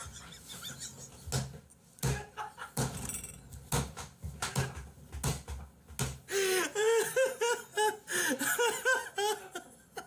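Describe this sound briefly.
A man laughing hard in repeated bursts.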